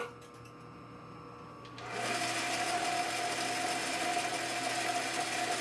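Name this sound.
lathe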